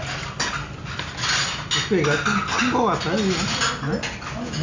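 Metal spoons and chopsticks clinking against bowls and dishes at a restaurant table: a run of sharp, irregular clinks, with voices murmuring in the background.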